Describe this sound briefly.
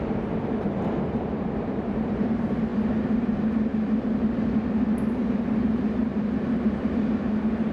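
Metro train braking into the platform.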